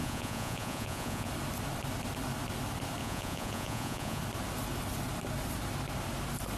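Stylus tip tapping on a tablet's glass screen during handwriting: a string of light, irregular clicks over a faint steady hum.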